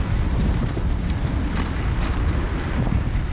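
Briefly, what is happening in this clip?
Steady low rumble of wind on the microphone, mixed with the recumbent trike's tyres rolling on tarmac.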